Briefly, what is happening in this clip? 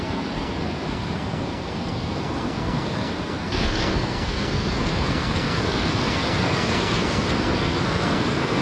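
Ocean surf breaking and washing up the sand at the water's edge, a steady rushing that swells and eases slowly with the waves.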